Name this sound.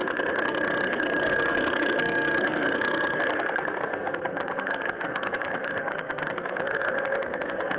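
scooter engine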